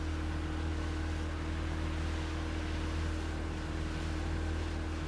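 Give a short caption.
Motorboat engine running under way.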